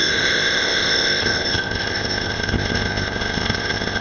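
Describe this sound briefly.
Simson S50's 50 cc two-stroke single-cylinder engine running under way on a test ride, after a new carburettor float and new contact breaker points cured its stalling.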